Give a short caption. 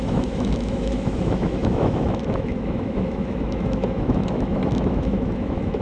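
Steady wind buffeting a handlebar-mounted camera's microphone, over the rumble of a road bike's tyres at race speed.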